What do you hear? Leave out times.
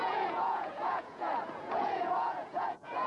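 Football crowd cheering and yelling, many voices at once, as the referee signals a score with both arms raised.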